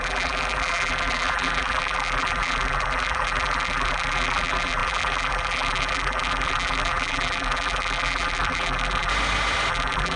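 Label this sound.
tractor engine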